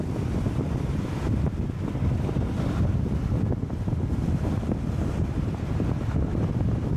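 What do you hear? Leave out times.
Strong wind buffeting the microphone with a steady low rumble, over choppy lake waves washing and splashing across a boat dock.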